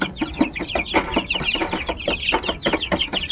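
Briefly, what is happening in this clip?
A flock of young Silver Laced Wyandotte chicks peeping nonstop, many short, high calls overlapping.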